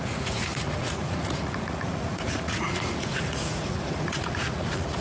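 Wiggle wire being pushed into an aluminium lock channel over greenhouse plastic film: scattered sharp metal clicks and light crinkling, about eight clicks spread irregularly, the sharpest about two and a half seconds in.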